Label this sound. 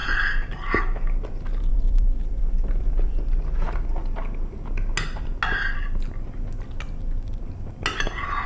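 chewing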